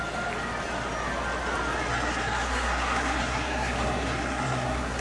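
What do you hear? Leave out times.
Street traffic.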